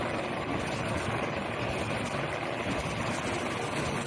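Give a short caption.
Automatic two-colour corrugated carton printing, slotting and die-cutting machine running in production, a loud steady mechanical noise of its rollers and feed.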